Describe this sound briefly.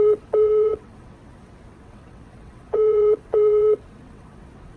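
Telephone ringback tone as an outgoing call rings at the other end, not yet answered.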